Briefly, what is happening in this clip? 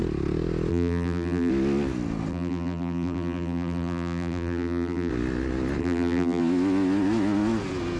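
Yamaha YZ250F's four-stroke single-cylinder engine under hard riding, revving up and dropping back many times as the rider opens and closes the throttle and shifts.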